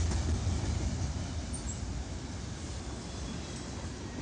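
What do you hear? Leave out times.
BNSF freight train cars rolling past close by.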